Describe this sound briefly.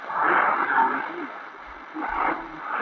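Distant shortwave broadcast from Reach Beyond Australia on 15460 kHz playing through the XHDATA D-808 portable radio's speaker, received on a 3-metre wire antenna: a voice reading in short bursts over steady static hiss.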